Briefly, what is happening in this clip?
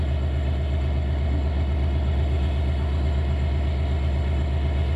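Diesel locomotive engine idling steadily: a deep, even hum that holds the same pitch and level throughout.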